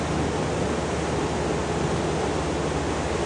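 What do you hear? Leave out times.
River cruise boat under way: steady low engine drone under a loud, even rush of wake water and air.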